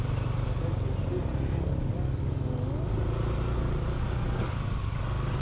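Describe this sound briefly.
Motorbike engine running steadily while riding, a constant low drone with road noise.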